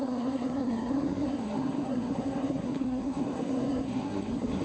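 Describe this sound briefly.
Motors and propellers of a custom-built F330 FPV quadcopter whining, heard from its onboard camera.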